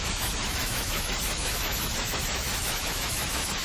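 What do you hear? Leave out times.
Steady white noise played as a baby sleep aid: an even hiss at a constant level with no changes or breaks.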